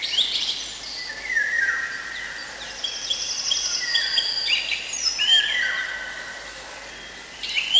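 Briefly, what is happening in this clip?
Several songbirds singing and calling.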